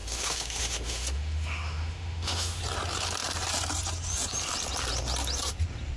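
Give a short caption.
Aluminium foil crinkling and tearing as hands peel open a foil-wrapped fish parcel fresh from cooking in hot sand, with quick, irregular crackles.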